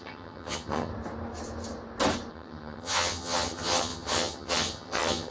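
Large thin aluminium skin sheet being handled and slid across a steel table at a sheet metal brake: a few knocks, the loudest about two seconds in, then a run of scraping swishes about two a second, over a steady low hum.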